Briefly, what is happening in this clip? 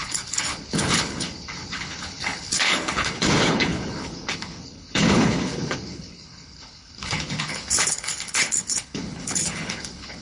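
Repeated knocks, clanks and rattles of a garage door being worked shut and locked.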